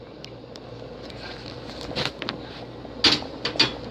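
A utensil clinking and knocking against a metal cooking pot: a quick cluster of sharp clatters about three seconds in.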